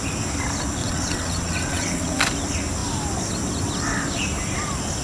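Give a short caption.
Natural forest ambience.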